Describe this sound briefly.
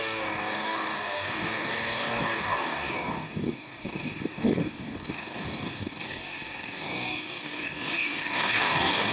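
Small dirt bike's engine running steadily as it approaches.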